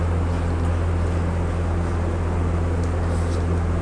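Loud steady low electrical or fan-like hum, with a faint rustle of paper being handled about three seconds in.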